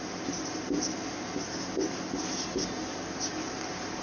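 Marker pen writing on a whiteboard: a handful of short strokes and taps spread over the first three seconds, the clearest about a second in and at two seconds.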